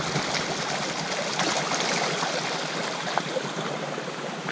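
Steady, even rush of running water, with a few faint ticks over it.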